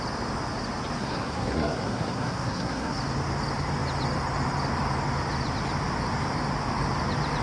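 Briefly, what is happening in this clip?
Steady insect chirring.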